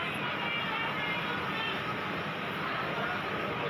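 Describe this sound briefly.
Steady, unbroken machine noise of a garment factory's ironing floor, with indistinct voices of workers in the background.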